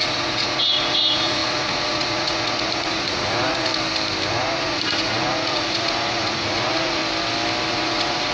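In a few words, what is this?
siren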